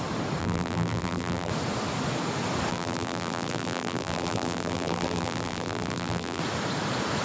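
Sea surf washing in on a beach: a steady rushing hiss that swells a little midway, with wind on the microphone and a brief low bump near the start.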